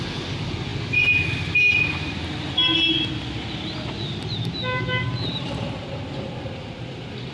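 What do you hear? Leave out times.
Steady road traffic running.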